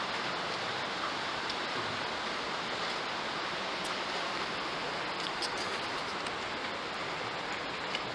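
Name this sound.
creek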